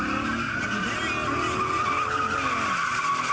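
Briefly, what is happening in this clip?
A Ford Sierra drift car's engine revving up and down hard as it slides sideways, with its rear tyres skidding and squealing on the tarmac.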